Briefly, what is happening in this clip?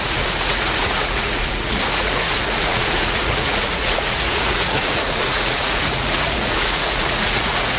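Choppy tidal-rip water sloshing and rushing around a boat, with steady wind noise on the microphone.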